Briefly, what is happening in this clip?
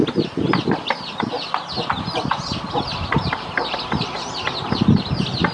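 Newly hatched chicks peeping over and over in high short calls, with a mother hen giving a few low clucks.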